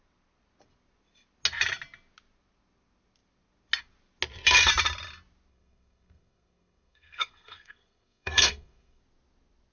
Sound effects > Objects / House appliances
OBJCont Small-Tin2 Desk
Recorder located above the desktop but attahced to the dekstop appox 2 feet away from the tin. Unclear if the low end is physical transfer through the desk/mount of just the echo/reverb from below the desk. I am leaning toweard the later given how small/lightweight the tin is.